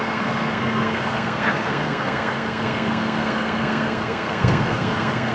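Dump truck engine running steadily with its bed raised after tipping a load of gravel; its hum drops away about four seconds in, followed by a single thump.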